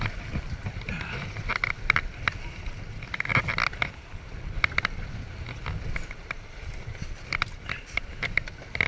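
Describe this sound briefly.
Scrambling over large stone breakwall blocks: many small scuffs, clicks and scrapes of shoes and hands on the rock, over a low rumble of waves and wind on the microphone.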